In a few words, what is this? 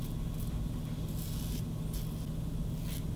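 razor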